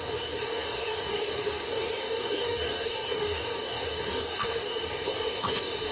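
Steady low hum of room and microphone noise, with two sharp computer keyboard keystrokes about a second apart near the end as text is corrected.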